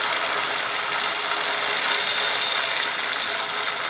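Rice-flour and vegetable chila batter sizzling in hot oil on a nonstick tava as it is spread with a spoon: a steady frying hiss with faint crackles.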